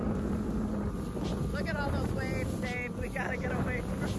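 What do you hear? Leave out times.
Motorboat under way across choppy lake water: a steady low motor and water rush with wind buffeting the microphone.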